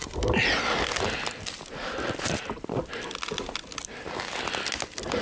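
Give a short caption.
A partly sawn-through tree being pushed over by hand: a couple of sharp cracks from the trunk.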